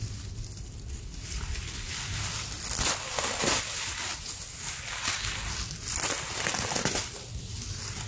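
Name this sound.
dry grass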